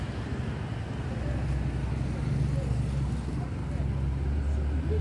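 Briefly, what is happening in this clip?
Night street traffic: engines of passing cars, a tanker truck and motorbikes running close by.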